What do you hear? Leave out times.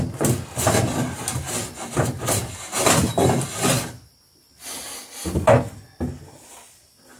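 Hand tool working a wooden plank in runs of quick repeated strokes, broken by short pauses and a few single sharp knocks.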